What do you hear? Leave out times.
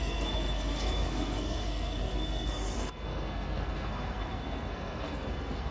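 Freight train of steel coil cars and gondolas rolling past close by: a steady rumble of wheels on rail with a thin high whine and a few brief screeches from the wheels.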